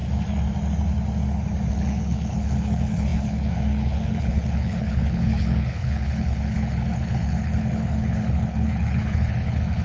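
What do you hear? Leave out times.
Tank engines running as the tanks drive: a steady low drone.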